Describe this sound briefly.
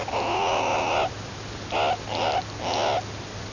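A group of meerkats calling while they groom and huddle.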